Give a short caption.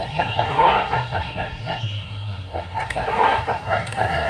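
Chickens clucking.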